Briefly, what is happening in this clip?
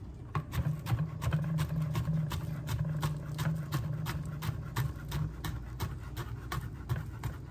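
Chef's knife chopping green onions on a plastic cutting board: a steady rhythm of quick knocks as the blade strikes the board.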